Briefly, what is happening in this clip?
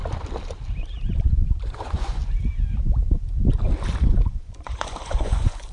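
Water splashing as a hooked redfish thrashes at the surface close to the kayak, in several irregular bursts over a low steady rumble.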